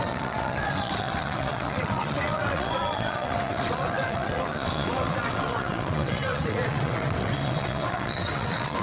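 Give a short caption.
Volleyball tournament ambience in a large hall: many overlapping voices of players and spectators talking and calling out, with balls being hit and bouncing on the courts. Short high-pitched tones come through now and then.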